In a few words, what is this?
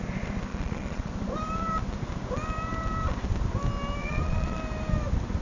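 cat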